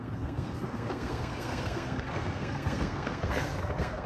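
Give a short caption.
BMW G80 M3's twin-turbo straight-six running hard and its tyres sliding as the car drifts through a corner, under heavy wind noise on the microphone.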